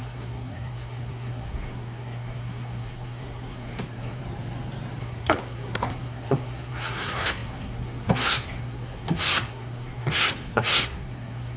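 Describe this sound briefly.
Running water in several short spurts, over a steady low hum.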